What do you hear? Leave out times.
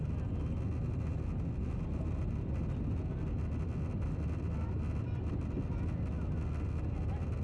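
Airbus A320-214's CFM56 engines and rushing airflow heard inside the cabin from a seat over the wing, a loud, steady deep drone at high thrust during takeoff.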